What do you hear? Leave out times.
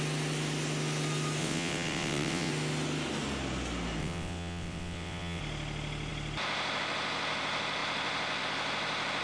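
Wood-Mizer LT40 Wide sawmill engine running steadily.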